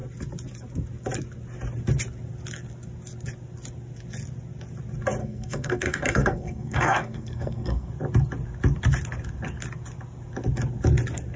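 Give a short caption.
Sheets of origami paper being handled and creased by hand: scattered soft taps, clicks and crinkles at an irregular pace, over a faint steady hum.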